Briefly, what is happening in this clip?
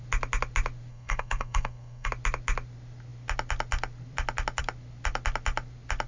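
Typing on a stock KiiBoom Phantom68 mechanical keyboard with crystal switches and crystal keycaps: quick runs of keystrokes broken by short pauses.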